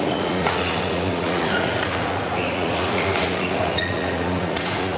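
Badminton play: sharp cracks of rackets hitting the shuttlecock and short squeaks of court shoes on the floor, over a steady low hum in the hall.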